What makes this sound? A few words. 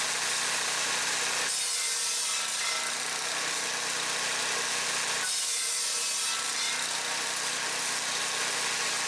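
buzz saw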